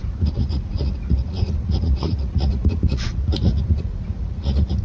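Glass dip pen nib scratching faintly across rough-textured watercolour paper in short, irregular strokes as it writes.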